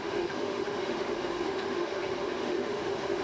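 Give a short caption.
Steady roar of a street-stall burner under a kadai of hot frying oil, as batter-coated upma balls fry for upma bajji.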